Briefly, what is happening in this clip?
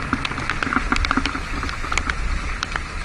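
Heavy rain: a steady hiss with many drops ticking irregularly close to the microphone.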